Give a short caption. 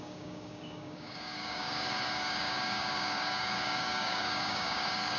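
Steady engine drone of fireground equipment.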